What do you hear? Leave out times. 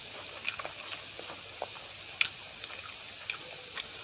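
Wet squishing and scattered sharp clicks of fingers mixing rice with dal and curry on a steel plate.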